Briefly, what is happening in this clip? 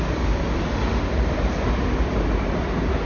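A New York City subway train at a station platform.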